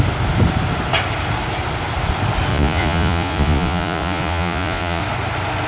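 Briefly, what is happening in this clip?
Excavator with a thumb handling broken asphalt.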